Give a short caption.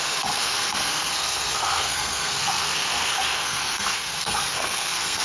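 Chopped greens (keerai) stir-frying in a kadai: a steady sizzle.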